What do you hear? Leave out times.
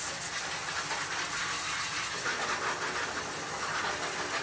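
A jet of water from a hose nozzle spraying against the inside of a top-loading washing machine's stainless steel tub, rinsing it out as a steady hiss with uneven spatter.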